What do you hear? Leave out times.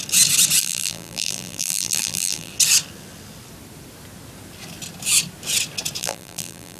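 Handling noise: four spells of rubbing and light rattling as the HPI Bullet MT 3.0 RC truck and the camera are moved about by hand.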